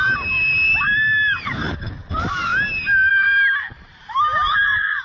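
Two young women screaming on a reverse-bungee slingshot ride: a run of long, high-pitched screams one after another, each held and then falling away at its end.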